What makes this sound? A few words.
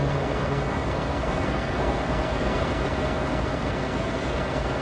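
ship horn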